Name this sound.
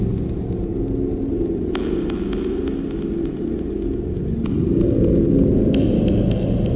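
ambient drone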